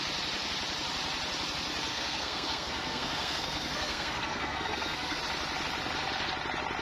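Single-cylinder stationary diesel engine powering a homemade circular sawmill, running steadily with a rapid, even beat.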